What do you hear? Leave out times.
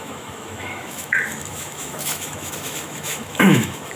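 Handling sounds while eating bread with a soft drink.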